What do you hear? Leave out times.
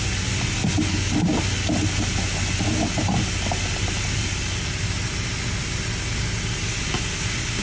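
Ground meat sizzling faintly in a nonstick skillet as it starts to cook, a steady hiss.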